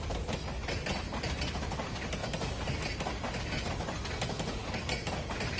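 Freight train boxcars rolling past: steel wheels giving a steady low rumble with frequent clicks and clacks over the rail.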